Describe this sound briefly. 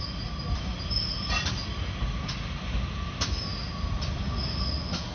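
GWR Modified Hall 4-6-0 steam locomotive 6989 Wightwick Hall running slowly into the platform at the head of a goods train.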